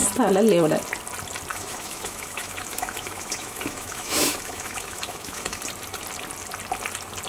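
Thick red fish-curry gravy simmering in a pan, with soft bubbling and sizzling as raw fish pieces are laid into it; a brief louder hiss about halfway through.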